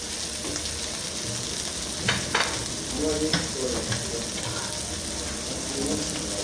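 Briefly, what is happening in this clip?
Köfte patties sizzling on a charcoal grill, a steady hiss.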